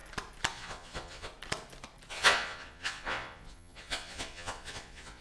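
A deck of tarot cards being shuffled by hand: a quick run of light card flicks and clicks, with one louder burst about two seconds in.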